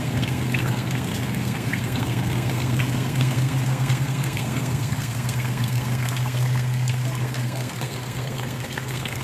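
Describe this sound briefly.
Rain that has eased, falling steadily onto standing flood water: a continuous even hiss of drops. A low steady hum runs underneath for much of the time.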